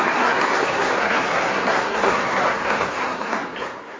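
Crowd applauding with dense clapping, fading out near the end.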